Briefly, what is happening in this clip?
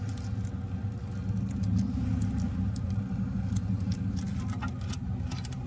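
Hands working epoxy putty onto the plastic pump housing: scattered sharp clicks and taps over a low steady rumble.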